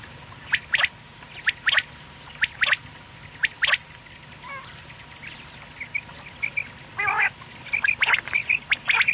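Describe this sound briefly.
Male common quail calling: sharp, clipped call notes repeated in quick runs, with a few lower sliding notes in between, over a faint steady hum.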